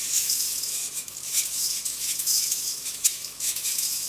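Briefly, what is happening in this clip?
Gloved hand tossing sliced squid with green onion and garlic in a stainless steel bowl.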